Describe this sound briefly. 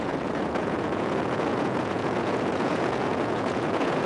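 Steady wind rush over a sunglasses-camera microphone on a mountain bike descending at speed, mixed with tyre noise on rough, cracked asphalt.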